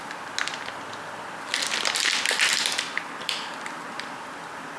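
Speed peeler shaving strips off a block of pecorino: a run of short rasping scrapes lasting about a second, with a few small clicks before and after.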